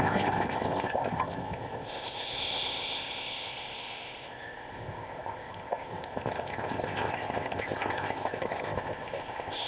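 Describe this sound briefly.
Scuba diver breathing through a regulator.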